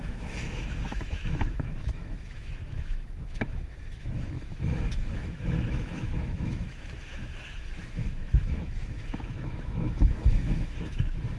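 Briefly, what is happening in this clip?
Water rushing and splashing along the hull of a sailboat under way, with wind buffeting the camera microphone as a steady rumble. A few sharp knocks stand out over it.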